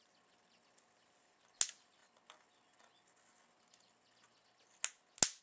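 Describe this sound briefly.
Electrical arcing from 120-volt mains shorted across a VCR circuit board as it burns out.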